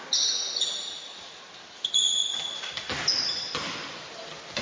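Basketball shoes squeaking on a hardwood court: several short, high squeaks as players cut and stop, mixed with a few basketball bounces echoing in a large hall.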